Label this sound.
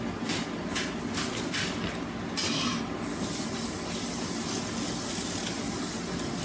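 pen on paper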